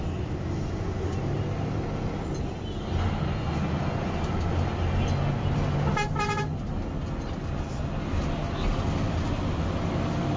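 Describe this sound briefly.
Hino AK8 bus's diesel engine running steadily under load, heard from inside the driver's cab while overtaking.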